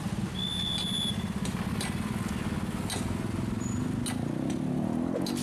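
Motorcycle engines running close by with a fast, even puttering. Near the end one engine's pitch rises as a rider pulls away.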